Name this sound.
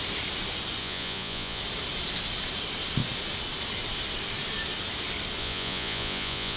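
insects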